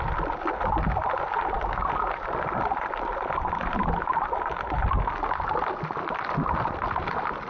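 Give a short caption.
Water sloshing and gurgling close to the microphone, coming in irregular surges.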